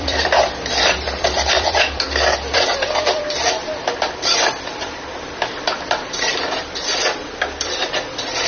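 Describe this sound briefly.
Steel spoon stirring thick mutton curry in a clay handi, scraping and clicking irregularly against the pot's inside, over a faint sizzle from the simmering curry.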